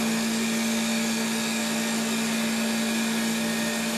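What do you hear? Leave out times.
Two-spindle CNC wood lathe turning two walking sticks at once, its spindle motors running at speed with a steady hum under a dense hiss of knives cutting the spinning wood.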